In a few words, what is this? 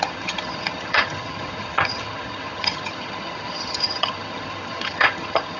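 scissors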